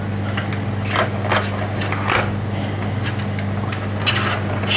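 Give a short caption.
Plastic clicks and knocks from a Catit Senses ball-track toy as cats paw at the ball in its track.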